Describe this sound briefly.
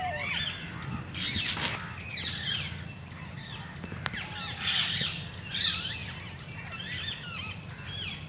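A chorus of wild birds: many small birds chirping and twittering throughout.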